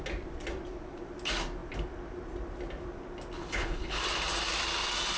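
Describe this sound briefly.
Scattered metal clinks and knocks as steel rack parts are handled and fitted, over a steady low hum.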